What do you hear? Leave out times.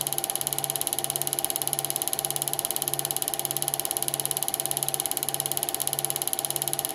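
Film projector running steadily.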